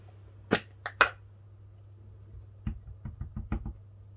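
Two sharp plastic clicks, then a quick run of about eight light taps as an ink pad is dabbed onto a clear acrylic-block rubber stamp to ink it.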